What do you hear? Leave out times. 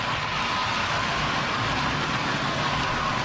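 Model railway freight train running along the track.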